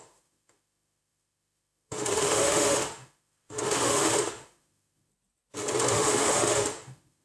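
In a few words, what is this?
overlocker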